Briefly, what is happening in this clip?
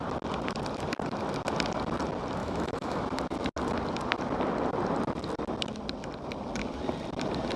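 Wind rushing over a motorcycle-mounted action camera's microphone while riding in the rain, with many sharp ticks of raindrops striking the camera housing.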